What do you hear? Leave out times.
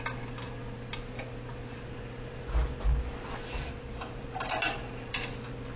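Scattered light metallic clicks and taps as steel T-nut locators are fitted into the holes of an aluminum fixture plate on a CNC mill table.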